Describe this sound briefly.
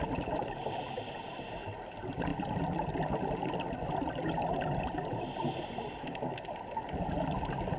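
Scuba breathing through a regulator, muffled by the underwater camera housing.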